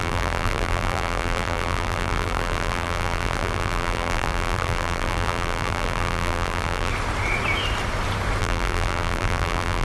Van Wesenbekestraat, Antwerpen, Belgium - Rain and thunder
Recording of a summer thunderstorm in Antwerp.
MixPre6 II with mikroUši Pro.
Vlaanderen, België / Belgique / Belgien, 4 June 2021, ~16:00